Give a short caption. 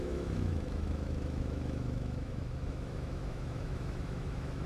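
Triumph Street Scrambler 900's parallel-twin engine through aftermarket Zard exhaust pipes while riding: the note climbs under throttle and drops back several times.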